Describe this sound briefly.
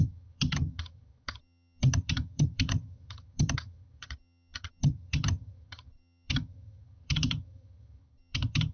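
Computer keyboard keys and clicks being pressed, faint.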